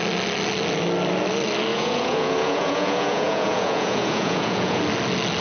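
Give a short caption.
Several demolition derby car engines revving hard and loud, their pitches rising and falling again and again over one another.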